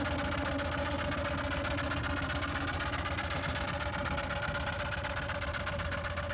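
Small scale-model steam traction engine under way, its exhaust beating in a rapid, even chuff. The sound fades gradually as the engine draws away.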